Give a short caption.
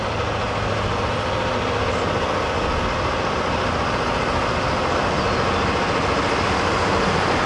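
Union Pacific tie train approaching and rolling slowly past.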